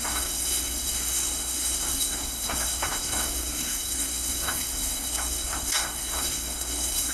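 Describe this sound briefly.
Sliced onions sizzling as they fry and brown in a nonstick frying pan, stirred with a utensil that clicks and scrapes against the pan now and then.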